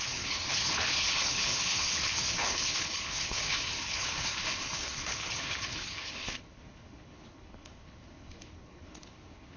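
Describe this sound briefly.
Pomfret fish shallow-frying in hot oil in a cast-iron pan, a steady sizzle.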